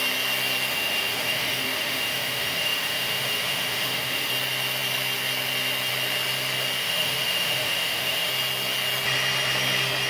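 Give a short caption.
Griot's Garage random orbital buffer running steadily at one speed, its pad working compound over a glass stovetop to buff out brown burner stains.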